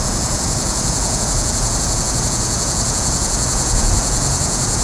A four sided arched brick enclosure in a courtyard, facing North East.
Maryland, USA, 3 September 2019